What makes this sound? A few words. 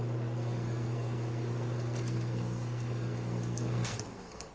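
lathe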